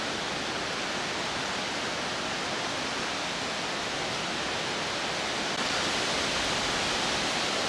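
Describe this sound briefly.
Steady, even rushing outdoor background noise with no distinct events, stepping slightly louder or quieter a few times.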